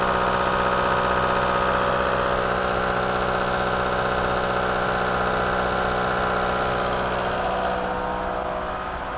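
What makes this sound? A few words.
diesel engine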